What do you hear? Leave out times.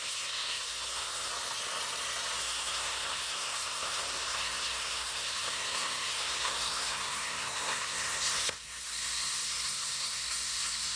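Plasma cutter torch on a Crossfire Pro CNC table cutting metal plate: the steady, loud hiss of the air plasma arc.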